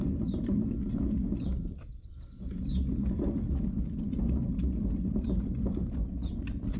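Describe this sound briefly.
Wheeled plastic trash can rolling over an asphalt driveway.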